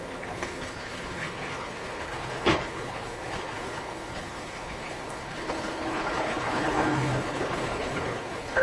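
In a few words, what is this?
printer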